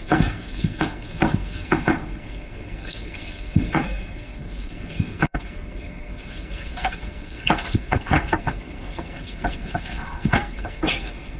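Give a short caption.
Hands patting and rubbing dry seasoning into raw chicken on a wooden chopping board: soft, irregular wet slaps and taps, a few of them sharper.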